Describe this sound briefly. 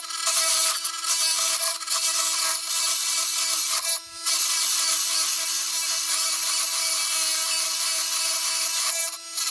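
Oscillating multi-tool running with a titanium-coated metal-cutting blade held against a steel drywall screw, giving a steady high buzz. The blade's teeth are already worn and it does not get through the screw.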